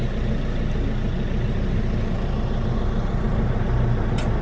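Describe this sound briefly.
Steady low engine rumble of an idling car, heard from inside the cabin with the window down.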